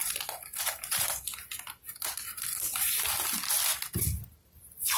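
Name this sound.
paper and tape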